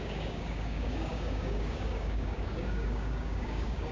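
Steady low rumble of outdoor background noise, even throughout, with no single event standing out.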